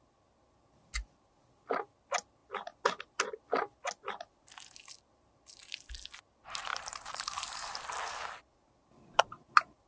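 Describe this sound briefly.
Sharp clicks and taps of plastic and metal cosmetic containers being handled.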